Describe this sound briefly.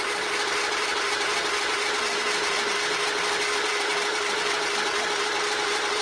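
Electric rotary drilling rig running steadily: its electric motor and gearbox turn a spiral auger boring into earth and rock. The sound is a constant hum over a grinding hiss.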